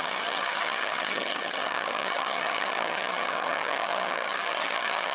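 AgustaWestland AW139 helicopter running on the ground before take-off, its twin turboshaft engines and main rotor going steadily, with a thin high turbine whine over the rotor noise.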